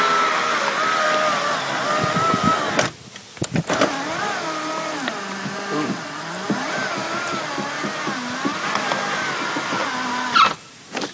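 NSX power window motor running slowly, a steady whine with a wavering pitch. It makes a short run of a few seconds, then after a brief pause a longer run of about seven seconds that stops with a sharp clunk near the end. The slowness is the sign of the worn original window mechanism.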